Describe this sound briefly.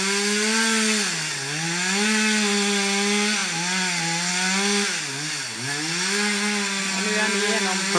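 Two-stroke chainsaw running at high revs, cutting into a tree trunk, its pitch dropping and recovering again and again as it works.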